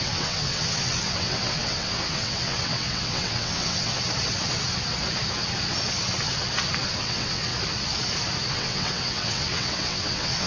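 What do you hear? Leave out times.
Insects singing in a steady chorus, one continuous high-pitched buzz.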